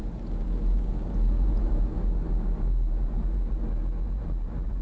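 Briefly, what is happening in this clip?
Falcon 9 first stage's nine Merlin engines firing during ascent.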